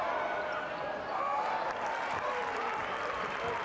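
Live basketball game sound in an arena: a steady din of crowd and player voices, with the ball bouncing on the hardwood court.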